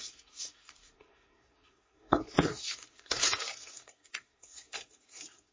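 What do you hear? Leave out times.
Sheet of paper rustling and crinkling as it is handled, glued along its edge and pressed into a tube, with irregular small taps and knocks on the tabletop.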